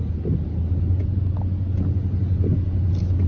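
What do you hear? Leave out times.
Steady low rumble of a car driving through shallow floodwater on the road, heard from inside the cabin.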